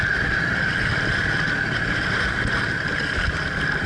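Water lapping against a small skiff's hull on open water, with a steady high hum running throughout and scattered low knocks.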